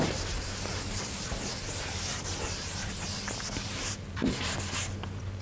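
Blackboard duster rubbing across a chalkboard in a short burst at the start, then faint scraping over quiet room tone. One sharp knock about four seconds in.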